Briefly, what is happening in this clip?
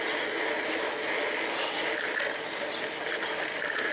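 Bicycle in motion: a steady rush of wind and tyre noise.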